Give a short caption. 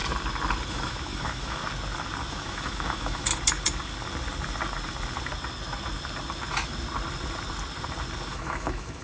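Water at a rolling boil with spaghetti cooking in a stainless steel saucepan, with scattered light clicks of wooden chopsticks against the pot as the noodles are stirred.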